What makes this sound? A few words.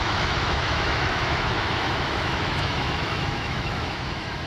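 jet airliner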